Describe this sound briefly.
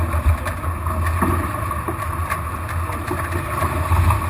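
Water rushing and splashing along the hulls of a small catamaran under sail, with wind on the microphone: a steady low rumble with scattered sharp ticks.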